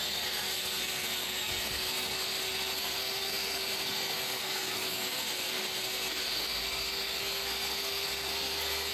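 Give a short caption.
Shop vacuum running steadily for dust collection.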